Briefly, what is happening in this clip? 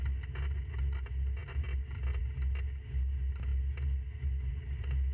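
Mustang drag car's engine idling in the staging lanes, heard from inside the cabin as a loud, uneven low rumble.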